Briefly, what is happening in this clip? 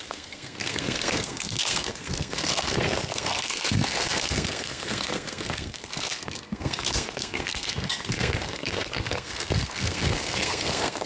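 Paper and plastic medication packaging crinkling and rustling as it is unwrapped and handled by hand.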